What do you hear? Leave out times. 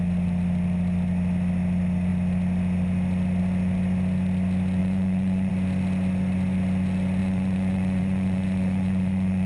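Apollo Jet Star microlight trike's engine and pusher propeller running steadily in cruise flight, loud and constant.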